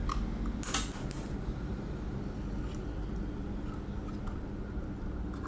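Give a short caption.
Metal clinking and rattling from an opened car inverter's aluminium case and circuit board being handled.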